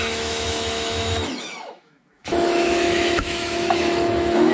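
A small electric motor running at a steady pitch with a low rattle under it. It is switched off and winds down to a stop about two seconds in, then starts again half a second later and runs on steadily.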